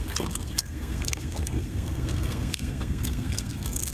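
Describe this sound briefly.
Close-miked eating: fingers picking apart grilled fish, with chewing and many irregular small clicks and smacks, over a steady low rumble.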